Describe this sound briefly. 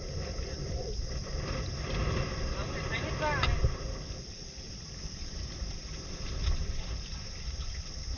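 Sea water sloshing and lapping around shore rocks, with a steady low rumble and hiss, broken by a few sharp knocks and bumps.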